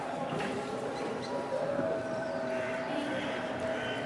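Open-air ambience: a steady murmur of distant voices, with faint high chirps and squeaks mixed in.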